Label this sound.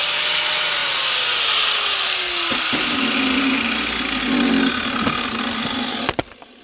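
angle grinder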